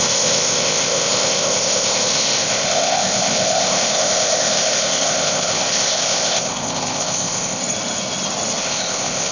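Turbine helicopter running on the ground with its main rotor turning: a loud, steady rushing noise with a high whine.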